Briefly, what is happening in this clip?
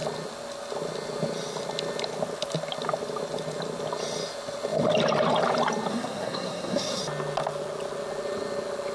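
Scuba diver breathing through a regulator underwater.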